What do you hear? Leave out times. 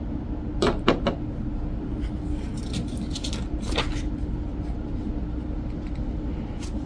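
Plastic Lego pieces clicking and knocking together as they are handled and set down: a few short clicks.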